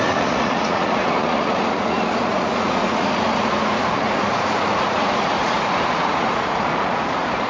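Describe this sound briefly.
Double-decker buses running and moving through a bus station, a steady engine hum mixed with traffic noise.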